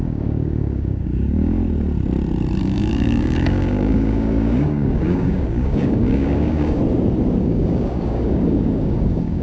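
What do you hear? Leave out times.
Honda 450 motocross bike's single-cylinder four-stroke engine revving hard and easing off again and again as it is ridden round the track.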